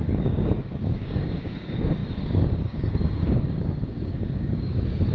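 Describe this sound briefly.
Boeing 757's twin jet engines running at high power as it starts down the runway: a steady low rumble with a thin high whine above it.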